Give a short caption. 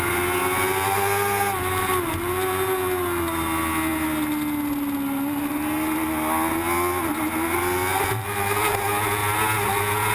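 Racing motorcycle engine heard from the bike it is mounted on, running hard at high revs through a lap. Its pitch sweeps up and down with throttle and gear changes, with a few quick sharp drops and recoveries, over a steady rush of noise.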